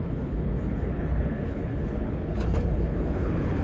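Steady running rumble of a train made up of IC1 coaches hauled by a Vectron locomotive, with a couple of sharp clicks about two and a half seconds in and the noise growing slightly louder toward the end.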